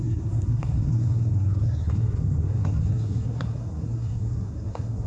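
Steady low rumble, with about seven sharp clicks of a putter tapping and striking golf balls on artificial turf, spaced a second or so apart.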